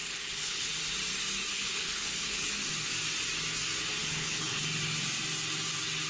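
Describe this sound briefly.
Mini toy quadcopter in flight, its tiny motors and propellers giving a steady high hiss with a faint lower hum that wavers in pitch as the drone is steered.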